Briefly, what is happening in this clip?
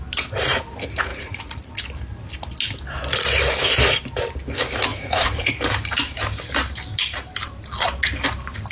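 Close-up eating sounds of spicy instant noodles.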